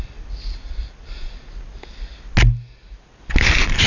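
Rubbing and scraping against a GoPro's housing as snow and clothing move over it: faint at first, then a single sharp knock, and from about three and a half seconds in a loud, noisy scraping.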